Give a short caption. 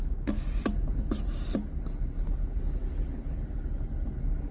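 A car driving slowly, heard from inside the cabin: a steady low rumble of engine and tyres.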